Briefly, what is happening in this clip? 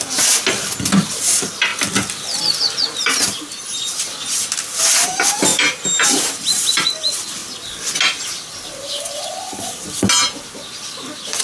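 Steel tyre irons clanking and knocking against the steel rim of a GAZ wheel while being levered to push the wheel disc down out of the tyre; the clanks come irregularly throughout.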